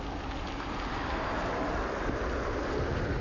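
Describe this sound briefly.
Wind noise on a chest-mounted action camera's microphone as a mountain bike gathers speed down a wet asphalt road, with tyre hiss on the wet surface.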